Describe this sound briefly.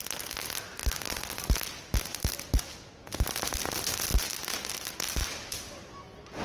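Small ground firecrackers going off.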